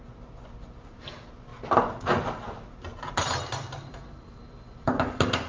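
Hand tools and a metal swivel caster being moved about and set down on a wooden workbench: three clusters of clattering knocks and clinks, the first about one and a half seconds in, the next about a second and a half later, the last near the end.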